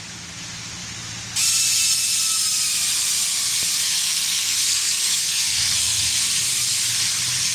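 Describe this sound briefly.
A pressurised spray jet hissing in two long blasts.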